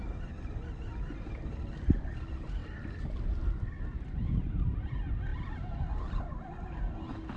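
Wind rumbling on the microphone over traffic on the bridge road. A single short knock about two seconds in.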